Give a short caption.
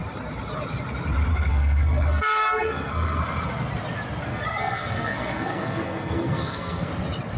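Semi tractor's diesel engine rumbling as it pulls a loaded flatbed trailer past.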